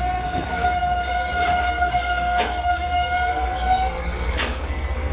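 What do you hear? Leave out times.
MBTA commuter rail train pulling into the station and braking to a stop, its wheels and brakes squealing in several high, steady tones as the coaches roll past.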